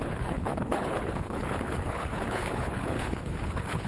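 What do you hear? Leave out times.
Heavy wind buffeting the microphone of a camera mounted outside a Jeep Wrangler JK as it drives fast over a desert sand track, with the vehicle's running and tyre noise underneath.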